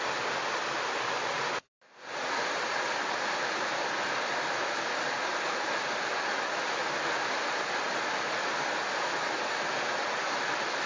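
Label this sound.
water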